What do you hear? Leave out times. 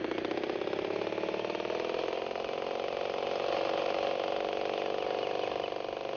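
Small propeller engine of a model aeroplane running fast with a rapid buzzing rattle, a runaway engine left running because it can't be shut off.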